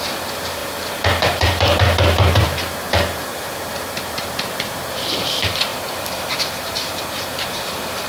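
Hands tapping and patting a small plastic pot filled with sandy soil: a quick run of about ten knocks over a second and a half, then a single knock, followed by faint clicks and rustles as the soil is handled.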